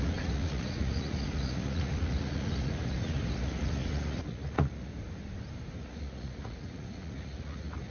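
Outdoor ambience: a steady low rumbling noise with faint insect-like chirping, broken once about four seconds in by a single sharp knock.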